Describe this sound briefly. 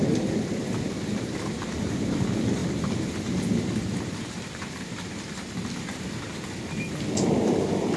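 Thunder rumbling over a steady hiss.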